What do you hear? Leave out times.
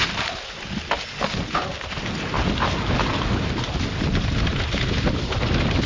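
Wind buffeting the helmet-mounted camera's microphone during a fast mountain-bike descent, with the tyres running over dry leaves and dirt. Sharp clicks and rattles from the bike over bumps break through now and then.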